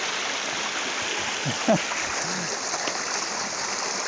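Steady rush of flowing stream water, with one brief loud burst about two seconds in.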